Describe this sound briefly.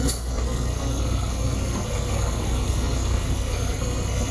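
Heavy diesel machinery engines running with a steady, unchanging low drone, with a couple of faint clicks.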